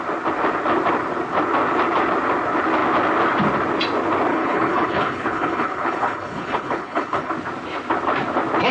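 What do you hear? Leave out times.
Steam locomotive chuffing in a steady rhythm.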